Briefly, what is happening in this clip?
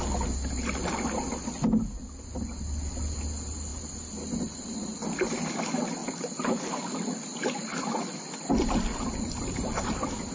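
Kayak being paddled on calm water: irregular paddle splashes, drips and occasional knocks against the hull, over a steady high insect drone and low wind rumble on the microphone.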